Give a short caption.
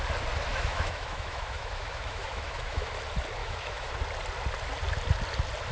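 Shallow river rushing steadily over gravel riffles, with a low rumble underneath.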